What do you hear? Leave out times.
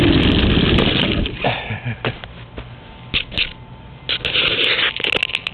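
Small electric RC airplane's brushless outrunner motor and propeller, heard through the onboard microphone.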